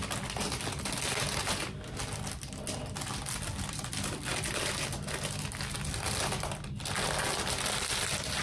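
Clear plastic bags of diamond painting drills and plastic sheeting crinkling and rustling as they are handled, irregularly, with a few sharper crackles.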